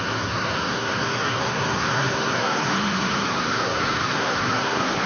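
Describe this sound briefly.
Compound-turbocharged LML Duramax 6.6 L V8 diesel running under load on a chassis dyno, getting steadily louder.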